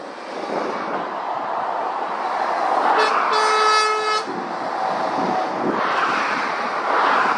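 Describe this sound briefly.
Lorries and cars passing at speed on a main road.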